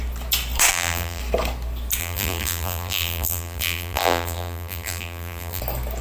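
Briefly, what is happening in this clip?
Close-up eating sounds: chewing and small mouth clicks, with sharp clicks and knocks scattered through.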